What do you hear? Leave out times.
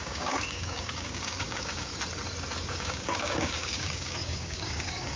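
Outdoor ambience of insects chirping in a steady, fast-pulsing high trill, over a low steady rumble. A few sharp clicks or knocks break in.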